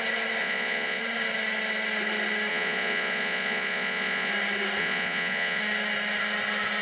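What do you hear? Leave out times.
Electric blender running steadily at one speed: a constant motor hum and whine.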